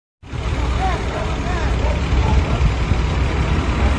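Steady low rumble of idling truck engines, with faint indistinct voices; it starts after a short silence at the very beginning.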